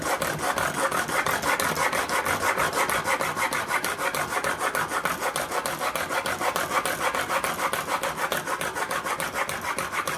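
Steel chisel bevel rubbed back and forth on a coarse sharpening plate in a fast, even rhythm of rasping strokes that stops abruptly near the end. The bevel is being ground square to correct a crooked, wrongly angled grind.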